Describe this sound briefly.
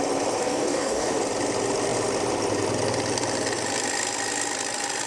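Drill press running with a number 4 twist drill boring into a steel channel: a steady motor hum under the sound of the bit cutting steel.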